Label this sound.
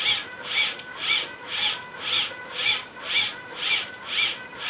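delta robot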